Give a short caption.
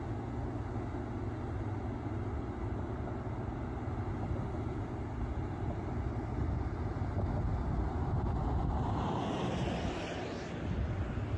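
Steady rush of turbulent water churning out of the outlets beneath a hydroelectric powerhouse into the tailrace.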